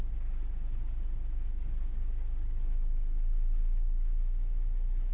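Scania S500's V8 diesel engine pulling the truck slowly at low revs, heard inside the cab as a steady deep rumble that grows a little stronger about halfway through.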